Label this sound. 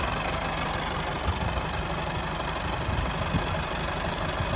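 tractor engine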